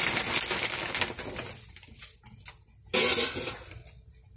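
Frozen curly fries poured from their plastic bag into an air fryer basket, rattling against the basket with bag crinkling, and a louder burst a little over three seconds in.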